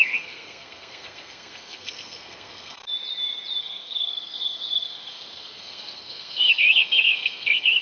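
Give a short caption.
Songbird singing.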